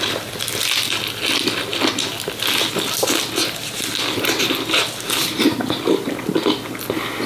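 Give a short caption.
Close-up mukbang eating sounds: biting and chewing braised pork offal (phá lấu), heard as a dense, irregular run of crunches and clicks.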